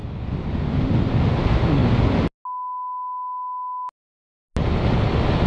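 Wind rushing over the microphone of a moving motorcycle. About two seconds in, it cuts to silence and a steady, high, single-pitch censor bleep lasting about a second and a half. The wind noise returns near the end.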